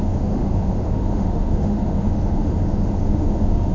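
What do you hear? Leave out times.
Steady low road and engine noise of a car driving at low speed, heard inside the closed cabin.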